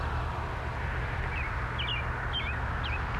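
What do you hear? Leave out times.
Birds chirping and calling in short, scattered notes over a steady low hum and outdoor noise.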